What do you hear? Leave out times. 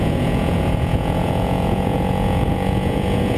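Ducati Multistrada 1200S's L-twin engine running under way, mixed with heavy wind rush over the bike-mounted camera. The engine note climbs a few times as the throttle opens through the bends.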